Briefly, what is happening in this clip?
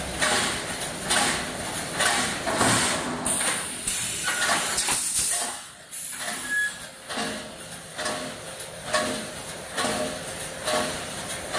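Wire mesh welding machine running.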